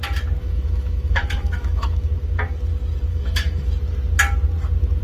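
Irregular light clicks and taps as the air cleaner cover is pulled off a Harley-Davidson Milwaukee-Eight engine and the loose parts are handled, over a steady low hum.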